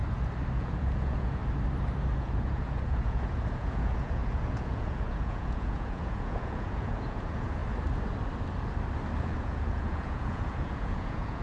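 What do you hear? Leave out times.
Steady highway traffic.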